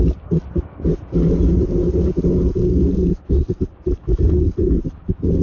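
Wind buffeting the camera microphone while cycling, a heavy, low rumble that flutters in and out irregularly.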